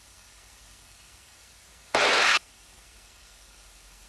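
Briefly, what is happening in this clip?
Steady hiss with a faint low hum, from the aircraft's headset intercom feed with no one talking.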